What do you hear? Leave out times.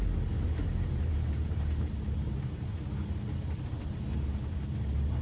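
Mitsubishi L300 pickup's engine running under way, heard from inside the cab.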